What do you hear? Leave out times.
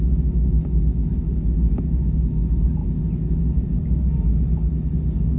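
Steady low rumble inside the cabin of an Airbus A320-214 taxiing after landing, its CFM56 engines at idle and its wheels rolling, with a faint steady whine throughout.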